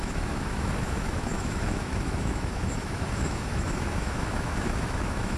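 Steady wind rush and road noise on a moving motorcycle's onboard microphone.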